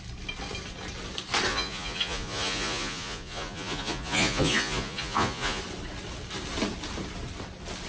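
Plastic packaging and bubble wrap crinkling and rustling as they are handled, with several sharp snaps along the way.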